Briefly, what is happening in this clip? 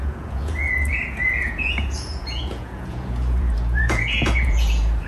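Small birds chirping in short calls, in a few separate bouts.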